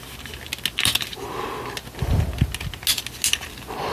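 Small plastic action-figure parts clicking and rubbing as a stiff hand piece is worked into place, with a few sharp, separate clicks and soft handling noise between them.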